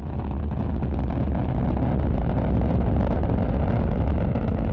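Rocket engine thrust noise: a loud, steady rush of noise, strongest in the low range, with a brief dip right at the start.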